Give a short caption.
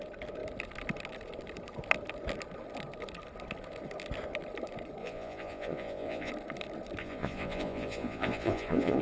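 Muffled underwater sound picked up through a camera's waterproof housing: a low, even wash of water with scattered small clicks and crackles.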